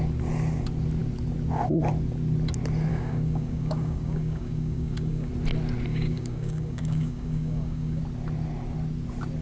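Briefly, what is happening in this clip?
Boat motor idling with a steady low hum, with a few short knocks and clicks from handling over it.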